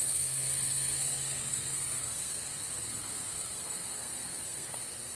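Blade mQX micro quadcopter's four motors and propellers giving a high, steady whine just after lift-off, growing slowly fainter as it climbs away.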